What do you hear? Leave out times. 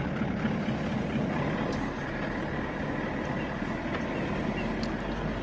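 A 4x4 vehicle driving along a dirt track.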